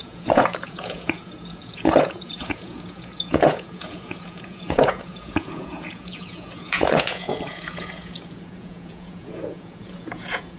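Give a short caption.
A drink is poured into a tall glass, fizzing.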